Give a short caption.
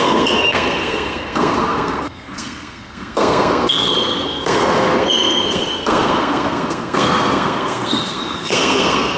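Tennis rally on an indoor hard court: racket strokes and ball bounces ring out one after another, each echoing in the hall, with short high squeaks of sneakers on the court.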